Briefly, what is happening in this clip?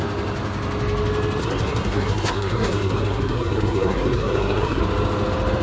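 LG Direct Drive washing machine's direct-drive motor turning the drum in the service test mode, a whine that glides slowly up and down in pitch over a steady low hum.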